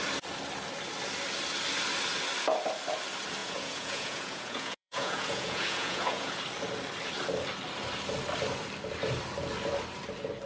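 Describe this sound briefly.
Blended masala paste sizzling and frying as it goes into hot oil and onions in a wok, with a steel spatula stirring it through.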